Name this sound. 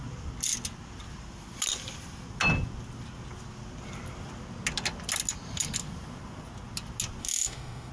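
ratchet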